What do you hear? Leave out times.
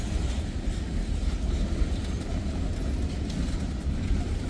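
Freight cars of a manifest train rolling past, with covered hoppers and boxcars on steel wheels running steadily along the rails.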